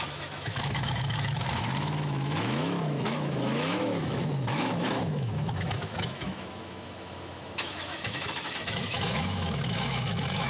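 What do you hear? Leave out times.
Rock buggy's GM LS V8 engine running steadily at low revs.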